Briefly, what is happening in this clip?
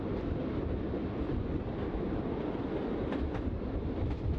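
1920s CPH 'Tin Hare' diesel railmotor running along the track, a steady rumble of engine and wheels with occasional clicks over rail joints.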